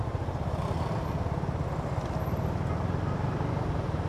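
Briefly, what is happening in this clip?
Kymco Downtown 350i scooter's single-cylinder engine running steadily while riding, under road and traffic noise, with no big revving.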